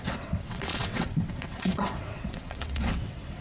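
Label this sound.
slime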